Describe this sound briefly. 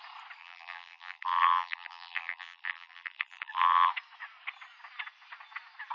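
Great crested grebe calling.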